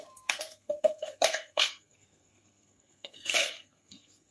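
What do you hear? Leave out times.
Steel mixer-grinder jar and spoon knocking and scraping against a steel bowl as thick ground urad dal chutney is emptied out.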